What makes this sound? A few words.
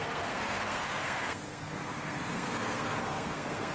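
street ambience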